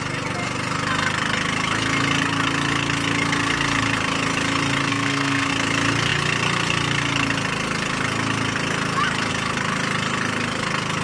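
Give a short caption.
Engine of a motorized outrigger fishing boat (bangka) running steadily under way, with a steady rush of water and wind over it.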